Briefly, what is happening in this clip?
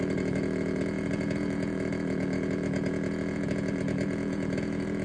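Yamaha RX100's two-stroke single-cylinder engine running steadily at idle after a rebuild with a new piston and reed valve, firing on a borrowed old-model Hero Splendor ignition coil. There is no knock or piston noise from the engine.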